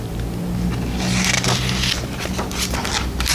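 A picture book's page being turned by hand: a soft paper rustle with a few light ticks and one sharp click near the end.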